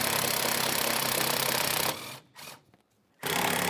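Cordless power ratchet spinning the master cylinder's mounting nuts off the brake booster studs: a steady motor buzz that runs about two seconds, stops, and starts again near the end.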